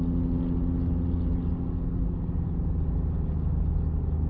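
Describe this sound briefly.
Vehicle engine pulling steadily under load with tyre and road noise, heard from inside the cabin while climbing a long steep grade.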